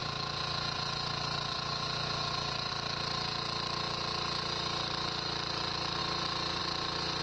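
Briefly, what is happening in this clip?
Single-cylinder engine of a walk-behind power weeder running steadily under load while its rotary tines churn through the soil between crop rows.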